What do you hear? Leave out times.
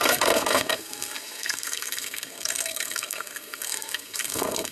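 A quart can of marine topside paint being handled and swirled to mix in anti-skid grit.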